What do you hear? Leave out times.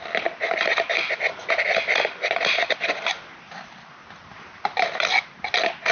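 Light plastic clicks and knocks as a new cartridge oil filter element is handled and fitted into its plastic housing cap, lining up the two flat tabs. They come in two spells of quick clatter.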